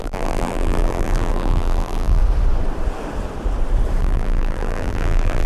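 Wind buffeting the microphone with a steady low rumble, over surf washing against the jetty rocks.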